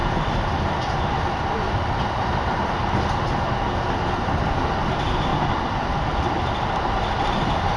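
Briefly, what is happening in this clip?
Steady running noise of a Shinetsu Line train heard from inside the moving passenger car.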